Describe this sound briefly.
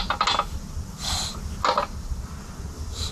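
Sharp metallic clinks and knocks, about six spread irregularly, as a BMW N55 crankshaft is turned by hand in its bare block during a dial-indicator runout check.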